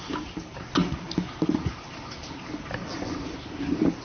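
Small plastic toys being handled: a sharp click about a second in, then a few lighter ticks and knocks.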